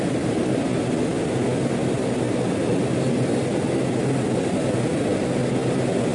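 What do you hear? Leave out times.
Industrial plant machinery running with a steady, even drone and low hum that does not change.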